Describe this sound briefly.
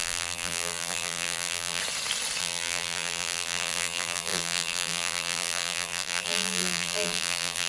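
Hot oil sizzling steadily in a wok, frying pieces of meat and ginger, with chopped garlic and chilli frying in the oil at the centre.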